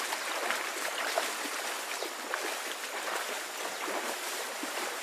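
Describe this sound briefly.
Shallow stream water.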